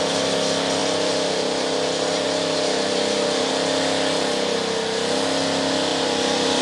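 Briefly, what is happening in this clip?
Turbocharged diesel pulling truck engine running.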